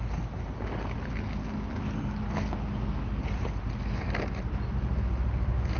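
Paper sack of Quikrete concrete mix being handled and opened: rustling and crinkling paper with a few sharper crackles. A steady low hum runs underneath.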